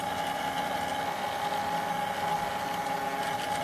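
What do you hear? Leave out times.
Stepper motors of a small DIY egg plotter whining steadily as they turn a chicken egg and move a pencil across it, with a faint mechanical rattle. One steady tone holds throughout while fainter tones come and go.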